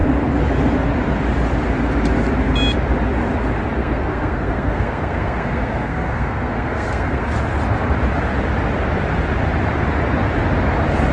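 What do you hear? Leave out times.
Steady road traffic noise from a busy main road: a dense, continuous rush of tyres and engines.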